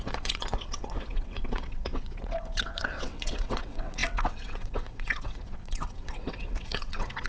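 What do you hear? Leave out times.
Close-miked chewing, biting and wet mouth sounds of a person eating raw lobster meat, with many small irregular clicks and crunches and no break.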